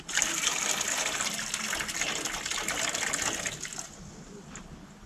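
Old coolant pouring out of a BMW S1000R's plastic coolant reservoir as it is tipped to drain it, a steady stream of liquid that tails off and stops about four seconds in.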